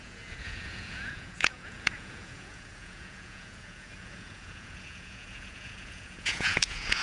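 Wind rushing over an action camera's microphone on a ferry's open deck, a steady low rumble with two sharp knocks about one and a half seconds in and a louder cluster of knocks near the end, where the sound cuts off abruptly.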